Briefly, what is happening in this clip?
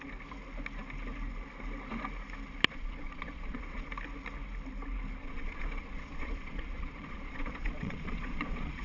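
Water rushing and splashing along the hull of a Niagara 26 sailboat under sail, with wind buffeting the microphone.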